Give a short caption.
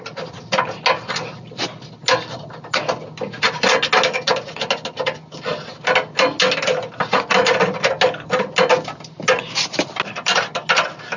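Hand tools working on metal.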